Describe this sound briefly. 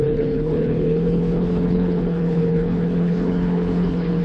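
Polaris RZR XP 1000 side-by-side's parallel-twin engine under throttle.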